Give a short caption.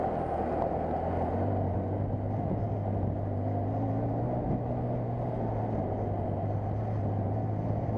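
Small commuter motorcycle's single-cylinder engine pulling hard at full throttle, its note steady and slightly rising.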